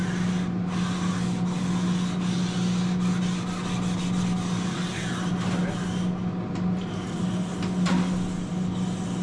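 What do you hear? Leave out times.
Grill brick scrubbing back and forth over a steel flat-top griddle wetted with lemon juice: a continuous rasping scrape, over a steady low hum.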